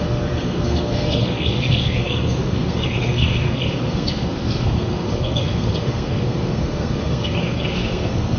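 Birds chirping in short groups of quick high notes, four or five times, over a steady low background rumble.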